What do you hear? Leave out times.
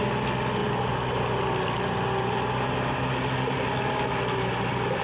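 Tractor diesel engine running steadily under load, pulling a disc harrow through a flooded rice paddy.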